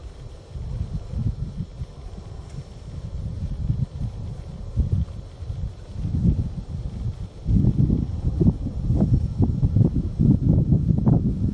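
Wind buffeting the microphone outdoors: an irregular low rumble in gusts, getting louder over the last few seconds.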